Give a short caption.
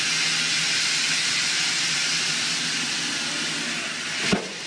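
Hydraulic pile-driving hammer driving a timber pile.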